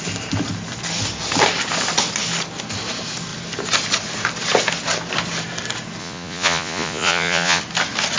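Paper rustling and crackling in irregular short bursts as sealed bid envelopes are torn open and the sheets handled at a desk, over a steady low hum.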